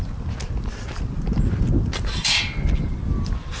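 Footsteps on dry dirt and gravel with a low rumble of wind on the microphone, and one brief scrape a little past the middle.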